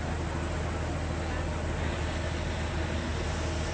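A steady low engine hum that keeps an even level, with indistinct voices in the background.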